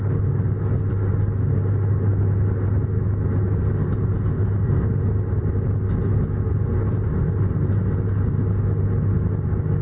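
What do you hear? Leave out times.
Steady running drone of a train heard from inside the locomotive cab.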